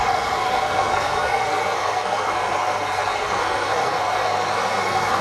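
Sweet potato pulverizer running steadily, its motor and grinding drum giving a constant even hum with a rushing noise over it.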